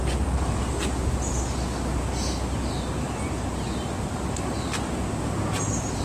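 Outdoor ambience: birds chirping faintly now and then over a steady high hiss, with a few sharp clicks. The loudest are two clicks close together about four and a half seconds in.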